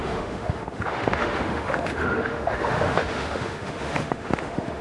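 Water splashing beside a plastic fishing kayak as a hooked largemouth bass is brought to a landing net, with sharp knocks of gear against the hull and wind on the microphone.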